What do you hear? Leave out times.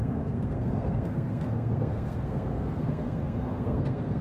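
Steady low rumble of an N700 Series Shinkansen train running, heard from inside the passenger cabin.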